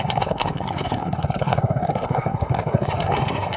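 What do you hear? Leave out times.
Road noise and frequent sharp rattling from a ride along a rough unpaved dirt lane, the mounted camera jolting over the bumps.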